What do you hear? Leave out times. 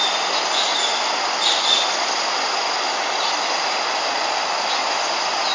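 Steady rushing outdoor background noise with a constant high thin tone.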